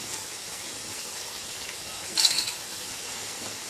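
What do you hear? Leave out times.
Churro dough frying in a pan of hot oil: a steady sizzle.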